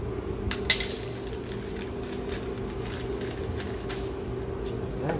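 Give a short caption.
Hand tools clinking against metal car parts: a few sharp metallic clicks.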